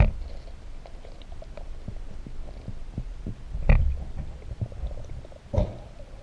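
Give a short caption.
Muffled underwater sound from a camera held just below the surface: low, uneven rumbling of moving water, broken by about six sharp clicks or knocks.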